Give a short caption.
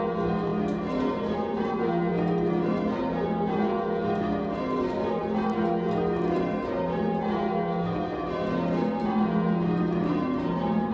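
Church tower bells being rung full-circle in change ringing: the bells strike one after another in repeated rows that step down in pitch, steady and unbroken.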